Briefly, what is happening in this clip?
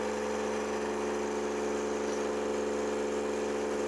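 CNC milling machine with an end mill cutting a metal block held in a vise: a loud, steady whine of several even tones over a low hum, unchanged through the cut.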